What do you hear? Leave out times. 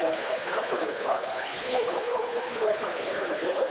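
Several electric RC buggies racing on an indoor dirt track, a steady hiss of motors and tyres, with an echoing race announcer's voice over a PA running on top.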